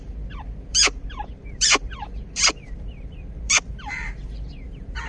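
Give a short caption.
Grey francolins calling.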